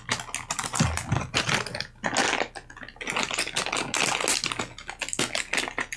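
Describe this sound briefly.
Small plastic packaging bag crinkling and rustling as it is handled and opened by hand: an irregular run of crackles.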